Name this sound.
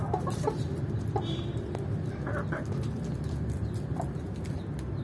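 chicken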